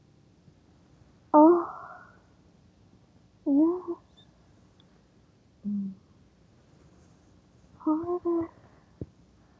Sound effects > Human sounds and actions
Sex Doggy-Style Orgasm
Having sex with a woman- orgasm! Listen to this for some porn!
Orgasm, Sex, Porn, Moaning, Groaning